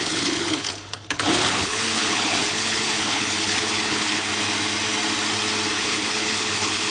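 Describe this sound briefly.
Countertop blender running, blending avocado, milk and ice into a shake.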